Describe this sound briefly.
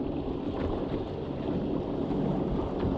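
A boat's motor running underway across choppy water, with wind buffeting the microphone.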